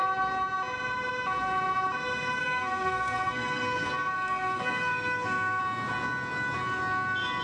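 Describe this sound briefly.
Two-tone sirens of Dutch police cars on urgent response, stepping back and forth between a high and a low pitch, with a steady high tone under them.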